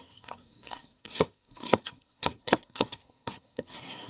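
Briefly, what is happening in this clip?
Knife slicing onion on a wooden chopping board.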